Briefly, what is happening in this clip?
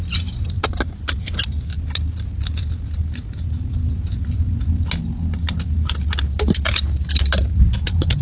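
Sharp, irregular clicks and snaps from hand-working a ratcheting PVC pipe cutter and PVC pipe, many coming in quick runs, over a low steady rumble.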